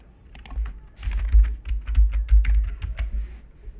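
Typing on a computer keyboard: a quick, uneven run of key taps entering a ticker symbol into a search box, with low thumps under the taps in the middle of the run.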